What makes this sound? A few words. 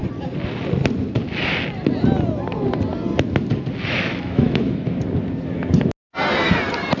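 fireworks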